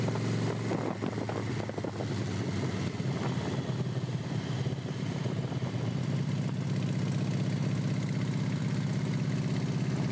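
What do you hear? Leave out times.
Harley-Davidson motorcycle's V-twin engine running steadily under way, heard from the rider's seat.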